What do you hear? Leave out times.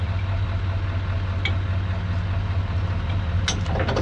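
Pickup truck engine idling steadily.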